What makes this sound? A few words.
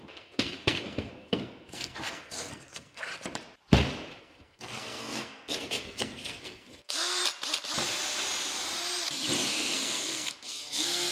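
saw and drill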